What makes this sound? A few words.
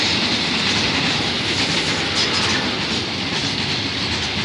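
train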